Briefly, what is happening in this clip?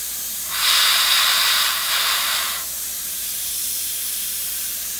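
Airbrush hissing steadily as compressed air and paint spray through it.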